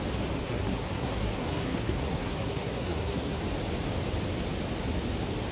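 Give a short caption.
Steady rush of a cascading waterfall and white-water creek below a suspension bridge.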